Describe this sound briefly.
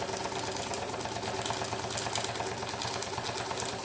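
Doll vertical toy steam engine running steadily at speed.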